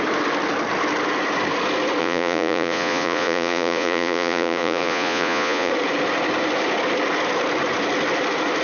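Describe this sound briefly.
Ridable miniature railway train running steadily along the track: a constant whine from the small locomotive over the running noise of the wheels on the rails.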